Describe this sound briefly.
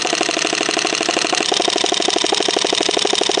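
Model flame-eater (vacuum) engine running fast, its valve clacking in a rapid even beat as the flame is drawn into the cylinder on each stroke, the valve working hard.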